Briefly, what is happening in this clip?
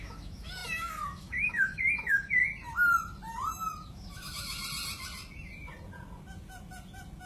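Caged laughingthrush (poksay) singing.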